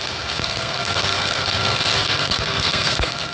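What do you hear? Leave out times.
Stick-welding arc from a MultiPro Solid 125 A-ST IGBT inverter welder, burning a 4 mm electrode at the machine's 125 A maximum.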